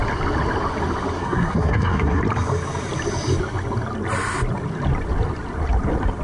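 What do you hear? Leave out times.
Scuba regulator breathing heard underwater through a camera housing: a steady rumble of exhaled bubbles.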